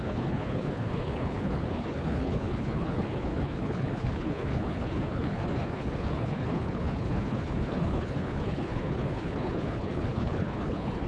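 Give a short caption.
Whitewater rapids of the Housatonic River below the Great Falls rushing steadily, a dense, even sound of water.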